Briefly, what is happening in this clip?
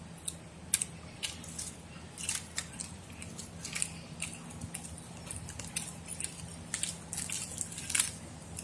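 Chewing and crunching of food at the microphone.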